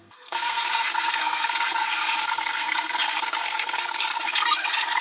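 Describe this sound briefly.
Pressurised CO2 venting from stainless steel homebrew kegs during a purge.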